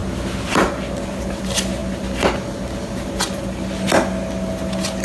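Playing cards being dealt and flipped face up onto a carpeted surface: a few short, sharp card clicks, one every second or two, over a faint steady hum.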